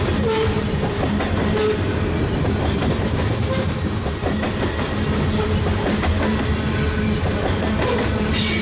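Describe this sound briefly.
Freight train of BNSF covered grain hopper cars rolling past close by: a steady rumble of steel wheels on the rails with a continuous clickety-clack.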